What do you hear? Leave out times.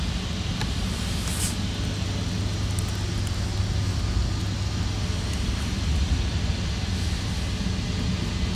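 A steady low rumble of outdoor background noise.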